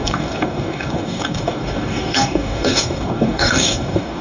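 Metal spoons scraping and clinking against stainless steel plates during fast eating, with a few sharper clinks about two to four seconds in.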